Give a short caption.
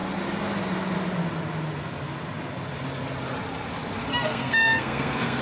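Automated side-loading recycling truck with a McNeilus body running steadily on its diesel engine while its hydraulic arm lifts and dumps curbside carts.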